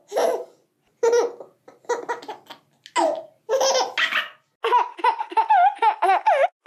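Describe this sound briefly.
A baby laughing in a long run of short, high-pitched bursts of giggles, broken by brief pauses.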